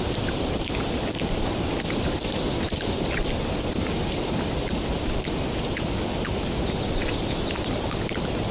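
Long-tailed macaque chewing food, a run of small irregular crunching clicks over a steady background hiss.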